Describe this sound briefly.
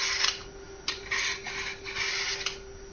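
Vegetable peeler scraping along a raw carrot, peeling it in a series of short, faint scraping strokes, several in a row.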